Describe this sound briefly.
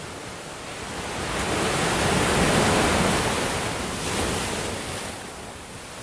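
Ocean waves breaking and washing up a beach.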